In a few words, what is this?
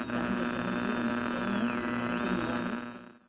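electrical hum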